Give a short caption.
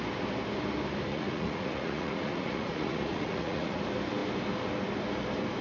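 Steady mechanical hum over an even rushing noise.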